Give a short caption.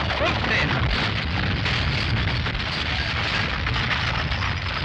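Old film soundtrack of a battlefield at night.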